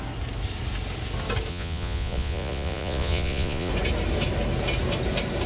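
Rice sizzling in a wok over a gas burner while a metal spatula scrapes and clinks against the wok as it is stirred and tossed. The scraping strokes come thick and fast from about halfway in, over a steady low rumble.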